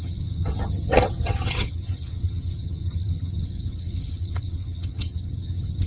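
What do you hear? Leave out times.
Light metallic clicks and taps of AR-15 bolt carrier group parts being handled and taken apart by hand.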